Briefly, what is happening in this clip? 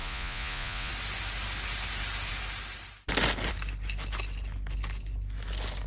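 Udon and meat sizzling in a frying pan on a cassette gas stove as chopsticks stir it. After an abrupt cut, a plastic packet of instant nameko miso soup crinkles and is torn open, with scattered sharp clicks, over a steady high insect trill like a cricket's and a low hum.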